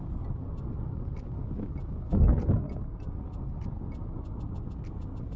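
Fiat 500 driving along, heard from inside the cabin: steady low engine and road rumble. A brief louder rumble comes about halfway through.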